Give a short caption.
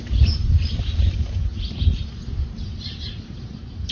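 Hens clucking as they forage.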